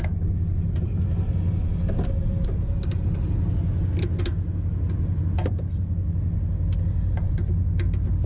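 Ratchet and socket working the power steering pump's 10 mm bolts: scattered short metallic clicks and knocks of the tool, over a loud, steady low hum.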